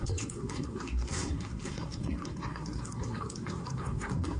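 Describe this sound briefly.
Shiba Inu dogs eating from ceramic bowls: faint, irregular chewing and smacking of food.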